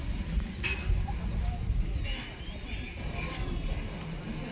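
Wind buffeting the microphone in uneven gusts, with faint bird chirps in the second half and a thin, steady high insect whine.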